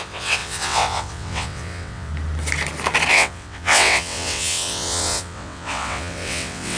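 Rustling, crackling and scraping as the camera lies in grass and is handled close by. Two louder, short scrapes come about three and three and a half seconds in, around the striking of a small flame to light a firework fuse.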